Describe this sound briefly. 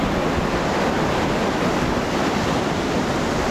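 Steady, loud rush of Ganges whitewater rapids churning around an inflatable raft.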